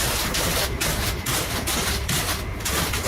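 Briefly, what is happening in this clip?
Wet concrete sliding off a chute while a shovel chops and scrapes through it, an irregular string of scrapes and knocks over a low steady rumble.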